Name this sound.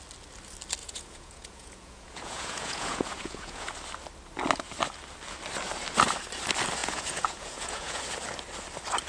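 knife scraping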